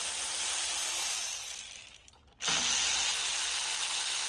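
Power ratchet running in two runs, undoing the nuts on the oil cooler pipe joints: the first tails off about two seconds in, and after a short pause a second run starts abruptly.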